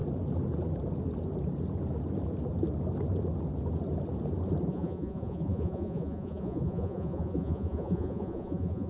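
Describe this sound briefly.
Steady low rumble of underwater ambient noise, even and unbroken, without clicks or distinct events.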